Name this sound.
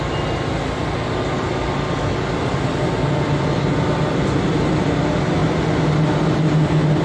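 electric locomotive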